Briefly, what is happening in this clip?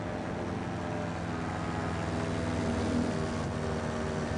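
Paramotor engine and propeller running steadily in flight, its pitch drifting up and down with the throttle.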